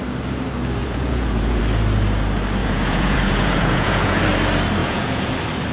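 A motor vehicle passes close by: a deep engine hum and tyre noise swell about a second in, stay loudest for a few seconds, then fade.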